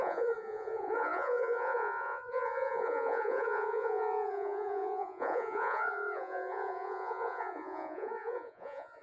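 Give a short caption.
Several dogs howling together, their long howls overlapping and gliding up and down in pitch.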